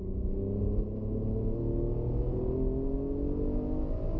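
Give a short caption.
Acura NSX's mid-mounted V6 engine heard from inside the cabin at speed on a race track, revving up in several climbs in pitch and falling back between them.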